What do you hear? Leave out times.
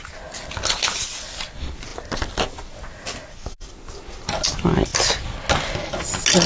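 Paper and card being handled on a craft table: a large grid sheet slid into place and a watercolour card panel set down on it, with light taps, clicks and paper rustles throughout.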